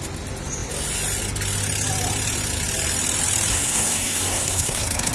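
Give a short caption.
Mountain bike freewheel hubs ticking as the bikes coast.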